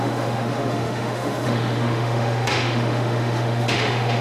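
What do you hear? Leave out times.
Steady low machine hum.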